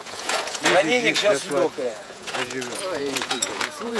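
Men's voices talking, with a few short sharp clicks among them.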